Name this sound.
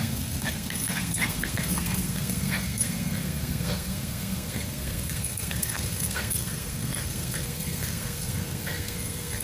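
dog claws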